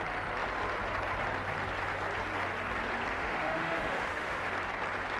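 Steady din of a crowd in a large sports hall, clapping and chatter blended into one continuous wash, with a few voices standing out faintly.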